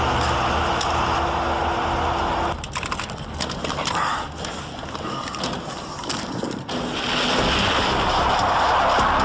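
Car driven hard: engine running loud with road and tyre noise, easing off about three seconds in and building up again about seven seconds in.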